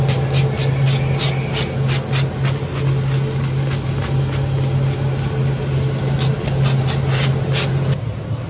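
A steady low mechanical hum with a run of short rasping scrapes and clicks over it. The hum drops away near the end.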